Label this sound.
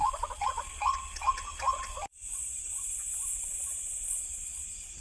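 frogs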